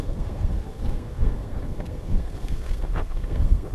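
Wind buffeting the microphone: a steady, uneven low rumble.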